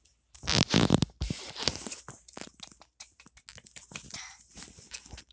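Rustling and crackling handling noise right against the microphone, with many small clicks and knocks, loudest about a second in and then thinning out, as toys are moved about close to the phone.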